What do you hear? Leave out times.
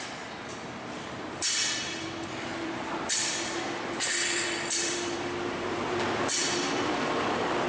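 Indistinct voices in a gym, with occasional metallic clinks.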